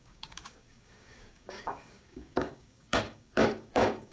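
Wooden mallet knocking a hardwood dovetail joint together to seat it: a few faint wood clicks as the pieces are set, then from about three seconds in sharp knocks about two and a half a second, four of them.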